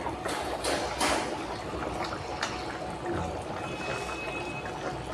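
A steel spoon stirring a thin fish-and-vegetable curry in a metal pot: liquid sloshing, with a few light clinks of the spoon against the pot in the first few seconds.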